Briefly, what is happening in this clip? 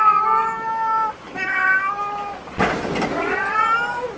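Domestic cat meowing over and over: loud, drawn-out, wavering calls, one after another with only short breaks between them.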